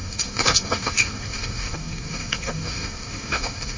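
Small embroidery scissors snipping ribbon: a few faint, sharp metal clicks in the first second and a half, and one more about two and a half seconds in.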